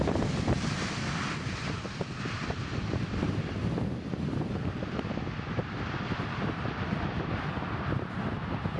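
Four-engine Boeing 747-400F freighter's jet engine noise, loud and steady, as it passes low and close, touches down and rolls out on the runway. Wind buffets the microphone.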